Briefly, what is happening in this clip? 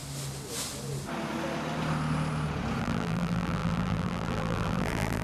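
Engine of a compact skid-steer loader running and revving as it works, its pitch rising and falling.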